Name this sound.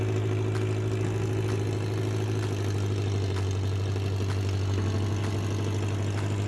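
aircraft engine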